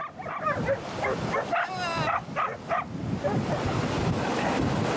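A dog barking in short calls, with one longer wavering call about two seconds in, over the steady wash of small waves and splashing in shallow sea water.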